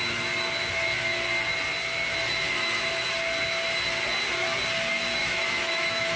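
Stick vacuum cleaner running steadily on the floor, a high motor whine over a rush of air.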